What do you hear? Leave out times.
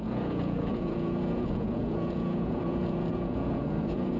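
Porsche 911 race car's 3.8-litre flat-six engine at full throttle, heard from inside the cockpit: its pitch climbs repeatedly as it revs, dropping sharply at shifts and falling off more slowly when the driver lifts for corners.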